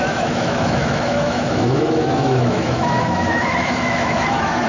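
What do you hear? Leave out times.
1969 Chevrolet Chevelle SS's engine running steadily at low speed as the car creeps forward.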